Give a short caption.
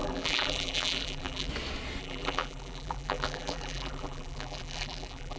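Paracord being pulled through the loops of a woven knot mat, the cord rubbing and rasping against itself in short, irregular strokes as the working end goes over two and under two.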